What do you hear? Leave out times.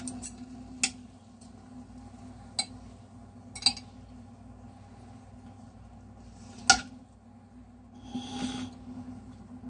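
Kitchen handling sounds at a hob over a steady low hum.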